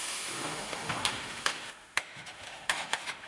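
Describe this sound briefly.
Hot metal sheet pan of roasted tomatoes and tomatillos sizzling with a steady hiss as it comes out of the oven.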